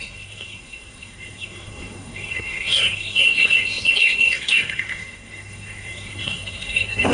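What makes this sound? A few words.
bird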